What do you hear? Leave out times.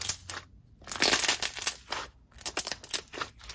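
Nickelodeon cookie dough slime, thick and glossy with beads mixed in, being stretched, pressed and kneaded by hand: bursts of quick wet clicks and air-bubble pops with short quieter pauses between.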